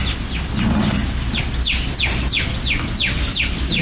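A bird singing faintly: a quick series of about nine descending whistled notes, about three a second, starting about one and a half seconds in after a few fainter notes.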